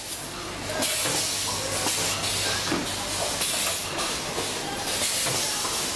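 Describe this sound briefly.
Cylinder heat-transfer printing machine running, with a loud steady hiss over a low hum and scattered clicks and knocks from its mechanism.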